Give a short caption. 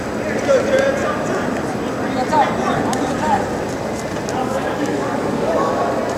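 Indistinct chatter and shouting of spectators and coaches around a wrestling mat in a gymnasium, at a steady level.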